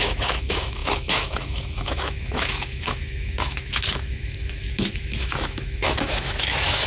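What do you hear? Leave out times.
Scissors cutting through a folded paper envelope in a run of short snips, with paper rustling as it is handled.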